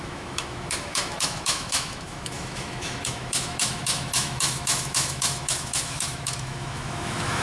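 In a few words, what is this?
hammer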